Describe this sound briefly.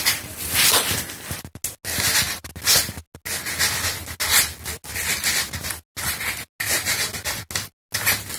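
A cloth towel rustling and scraping across a foam exercise mat as bare toes grip and scrunch it up, in short irregular scratchy bursts.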